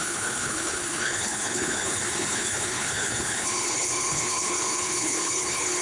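KitchenAid Classic stand mixer's motor running as its paddle beats cream cheese and sugar; the speed is raised in three steps, the pitch of the whine jumping up each time, and the motor is switched off near the end.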